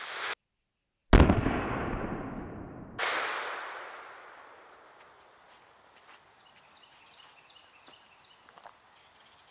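A single .45 Long Colt shot from a Taurus Judge revolver, fired into a soft ballistic backpack panel. A sharp crack comes right at the start and the sound cuts out for a moment. Then a loud burst about a second in dies away over the next few seconds.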